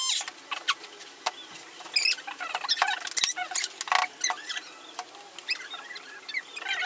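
Electric detail sander running with a steady high whine, switched off abruptly under half a second in. After that come scattered light clicks and short high chirps at a much lower level.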